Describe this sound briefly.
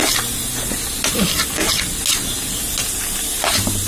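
A steel spoon scraping chopped onion off a plastic plate into a pan of diced potato frying in coconut oil: irregular sharp clicks and taps over a faint sizzle.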